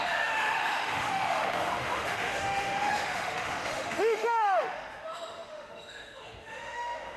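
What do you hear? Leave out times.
Basketball game in a gym: a ball bouncing on the hardwood floor amid indistinct shouting from players and spectators, all echoing in the large hall.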